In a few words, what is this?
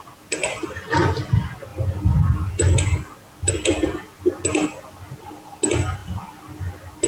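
computer mouse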